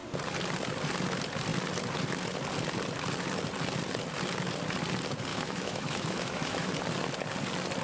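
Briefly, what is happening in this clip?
Cake factory work noise.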